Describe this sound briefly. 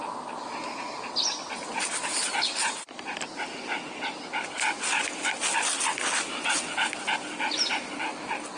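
Eurasian tree sparrows chirping: short, scattered high chirps.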